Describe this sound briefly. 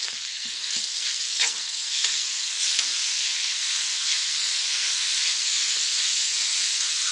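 A metal ladle scrapes and clacks against a large wok as garlic and dried chilies fry in a little oil.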